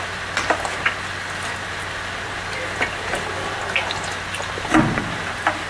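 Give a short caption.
Scattered small clicks, taps and little water sounds from hatchling common snapping turtles moving and feeding on earthworms in a shallow plastic tub.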